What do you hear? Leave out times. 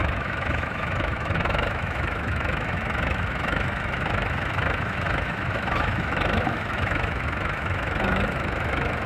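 Zetor Super 50 tractor's four-cylinder diesel engine running steadily at idle speed.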